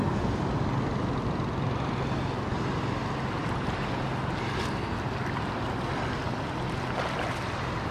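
Steady wash of shallow surf over the sand, with wind rumbling on the microphone.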